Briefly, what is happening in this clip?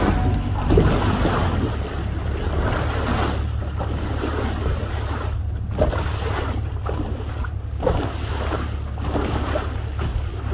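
Wind buffeting the microphone on open water, a steady low rumble with irregular louder gusts, and water lapping.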